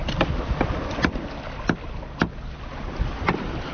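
A small fishing boat riding at sea: a steady low rumble of water and wind, broken by about seven sharp, irregular knocks.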